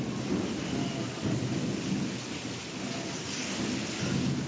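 Thunder rumbling on and off throughout, swelling and easing, over a steady hiss of rain.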